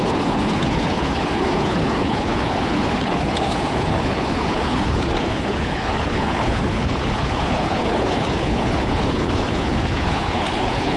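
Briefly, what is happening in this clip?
Pacific Ocean surf breaking and washing up a sandy beach in a steady rush that swells gently now and then.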